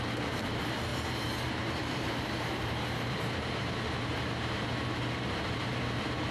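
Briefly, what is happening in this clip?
Steady ventilation and electrical hum of an AirTrain JFK car standing at a station, with a faint high-pitched whine above it.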